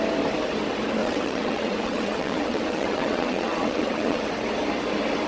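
Steady hum and rush of air inside a people-mover tram car standing at a station.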